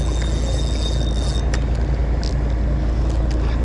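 A steady low rumble, with a faint thin high whine that stops about one and a half seconds in and a few faint clicks.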